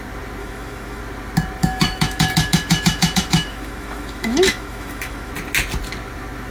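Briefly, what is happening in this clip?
A measuring spoon tapped quickly against the rim of a glass bowl.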